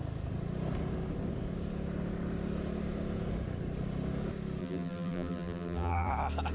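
Suzuki Skydrive Sport scooter's single-cylinder four-stroke engine running while riding, a steady engine note that settles and firms up about four and a half seconds in.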